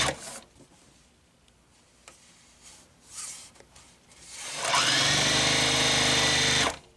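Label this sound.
sewing machine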